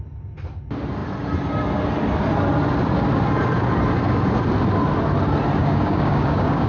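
A low rumble fades out, then about a second in a steady railway-platform din comes in: the hum of a high-speed train standing at the platform and the bustle of a large station hall.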